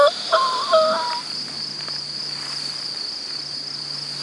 walk through high grass, far away train, birds, winds ...
Maribor, Slovenia, 23 May 2014